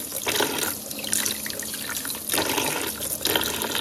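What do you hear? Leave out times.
Tap water running into a stainless steel kitchen sink and splashing over hands and fish being rinsed; it starts abruptly and runs on unevenly as the hands move under the stream.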